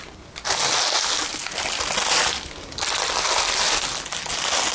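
Plastic packaging crinkling as bundles of plastic-bagged diamond-painting drills are picked up and moved, in two long rustling stretches with a short pause between.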